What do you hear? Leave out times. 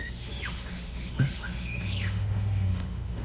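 Forest birdsong ambience: many birds chirping and calling in short bursts throughout.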